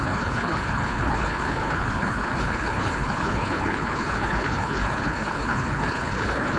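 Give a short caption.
Bajaj Pulsar motorcycle running at highway speed, a steady engine and road noise.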